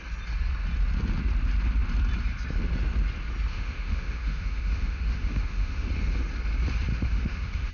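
Car cabin noise at freeway speed: a steady low rumble with road and wind hiss, cutting off abruptly near the end.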